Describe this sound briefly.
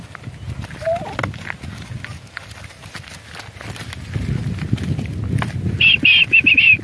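A person whistling short, quick, high notes over and over in three bouts.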